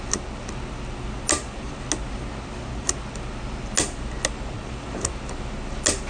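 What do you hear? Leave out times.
Leaf shutter of a 1948 Konica I rangefinder camera being cocked and fired over and over.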